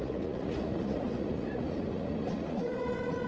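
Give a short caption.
Train running on the rails, heard from the window of a moving Cravens coach: steady wheel and running noise throughout.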